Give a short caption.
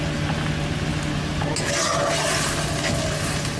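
Curry masala sizzling in a metal wok.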